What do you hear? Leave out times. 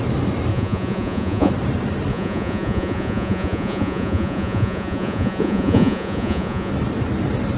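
Steady rumbling noise of a commercial Chinese gas range heating a wok of water under a bamboo steamer, with the steam running.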